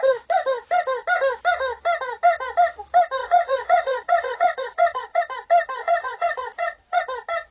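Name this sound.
squeaky toy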